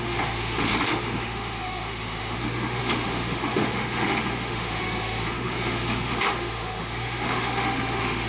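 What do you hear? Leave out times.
Hitachi Zaxis 120 excavator's diesel engine running steadily under a log-grapple load.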